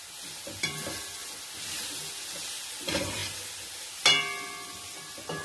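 Carrots and green beans sizzling in hot oil in an aluminium pot over a high gas flame while they are stirred. The stirring utensil knocks against the pot three times; the loudest knock, about four seconds in, leaves a brief metallic ring.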